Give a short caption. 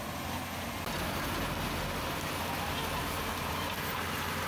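Diesel engines of heavy construction machinery running steadily.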